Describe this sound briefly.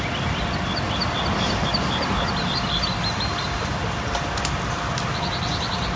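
Birds chirping in runs of short, high notes.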